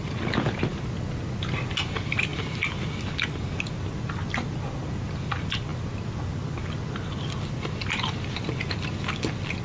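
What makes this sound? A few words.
eating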